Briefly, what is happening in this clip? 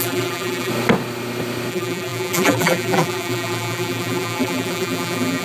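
Quick hissing spurts from a spray can, several in a row at a time, with a few sharp metal clicks and knocks, over a steady hum of shop machinery.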